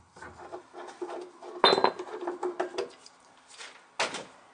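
Metal tools and fittings clinking and rattling as they are handled at a gas water heater's control valve, with scattered light clicks. A sharper metallic knock about two seconds in rings briefly, and another knock comes near the end.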